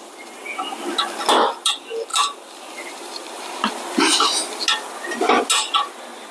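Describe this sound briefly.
Metal clicks and clinks of a hand wrench and brake hardware being handled at a car's rear brake caliper.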